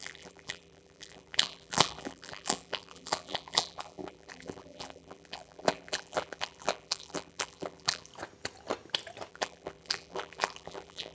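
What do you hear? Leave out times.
Close-miked chewing and mouth smacking of a person eating egg chicken chow mein and oily mutton fat curry by hand: a dense, irregular run of sharp clicks.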